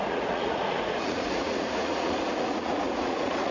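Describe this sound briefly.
Eurocopter H135 (EC135) twin-turbine helicopter running at close range.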